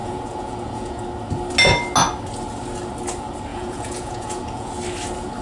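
Glass bowls clinking together: two sharp clinks in quick succession about one and a half seconds in, the first with a short glassy ring, over a faint steady hum.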